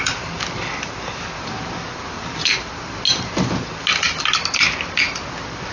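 Large plastic Lego bricks clicking and clacking as a child's hands press them together and pull them apart: a few sharp clicks at the start, then a busier run of clicks past the middle.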